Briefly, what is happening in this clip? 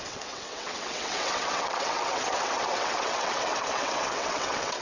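Tyre and road noise of a van driving on an unpaved gravel road, the tyres crackling steadily over the gravel.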